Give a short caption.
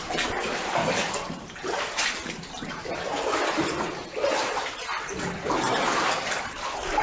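Footsteps splashing and sloshing through shallow water, in uneven surges.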